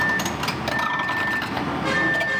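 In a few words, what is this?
backup alarm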